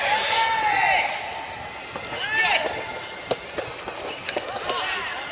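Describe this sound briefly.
Soft tennis doubles players shouting calls to each other, in bursts through the point. Sharp pops of the soft rubber ball being struck by rackets come between the shouts.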